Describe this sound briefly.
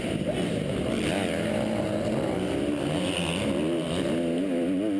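Motocross bike engine revving hard and easing off again and again while racing on a dirt track, heard up close from the rider's helmet. The pitch rises and falls constantly.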